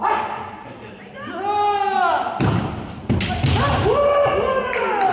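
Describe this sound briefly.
Kendo kiai: fighters' long drawn-out shouts.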